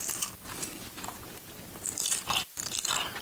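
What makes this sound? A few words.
paper pages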